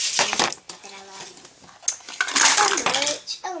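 Blush compacts falling and clattering, with sharp knocks about half a second in and a louder cluster around two to three seconds in, while a young girl's voice cries out over them.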